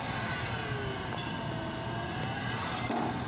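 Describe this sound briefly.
Tennis balls being hit in a steady drill.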